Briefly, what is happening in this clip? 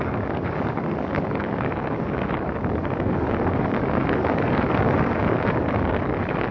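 Wind rushing over an action camera's microphone in tandem paraglider flight.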